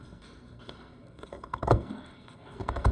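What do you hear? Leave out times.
Small blue plastic hammer knocking on a plaster dig-kit block: a series of irregular sharp taps.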